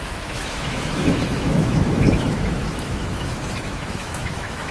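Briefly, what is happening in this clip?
Steady rain falling.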